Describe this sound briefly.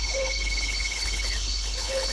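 Tropical rainforest ambience.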